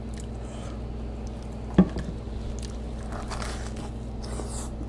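A sharp knock about one and a half seconds in, as a plastic squeeze bottle is set down on a wooden tray. Then a bite into a deep-fried burrito with a crust of Flamin' Hot Cheetos, crisp crunching and chewing close to the microphone.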